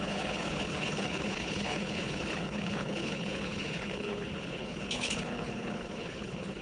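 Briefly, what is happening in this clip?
Cabin sound of a BMW E46 M3 race car at speed.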